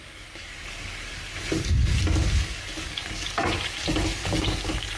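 Red bell pepper pieces sizzling in hot oil in a frying pan. From about two seconds in, a wooden spoon stirs them, knocking and scraping against the pan over the sizzle.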